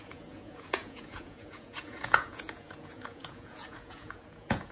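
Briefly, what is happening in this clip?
A small paperboard cosmetics carton and a cream jar being handled: scattered rustles, scrapes and light taps as the jar is slid out of its box and the box is set down, with a few sharper clicks.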